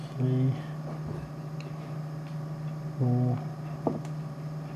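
A few short, flat-pitched spoken syllables, a man counting under his breath, over a steady low hum, with a sharp click about four seconds in.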